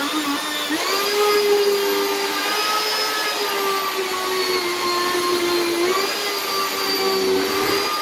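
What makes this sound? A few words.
router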